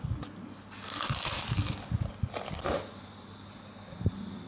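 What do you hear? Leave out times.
Close-up eating sounds.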